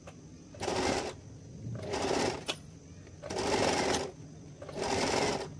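Sewing machine stitching lace trim onto fabric in four short runs of under a second each, stopping and starting between them, with a small click between the second and third runs.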